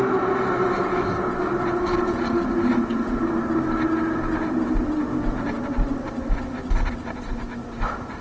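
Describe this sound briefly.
Moscow Metro train running, several motor whine tones falling slowly and steadily in pitch as the train slows. Scattered low knocks run underneath.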